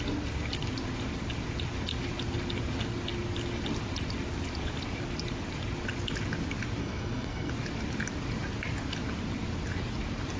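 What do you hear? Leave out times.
Cat eating thawed raw ground rabbit from a paper plate.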